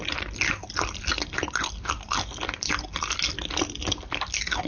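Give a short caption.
Close-miked eating of tteokbokki: wet, sticky chewing of rice cakes in sauce, with many quick clicks and crunchy bites.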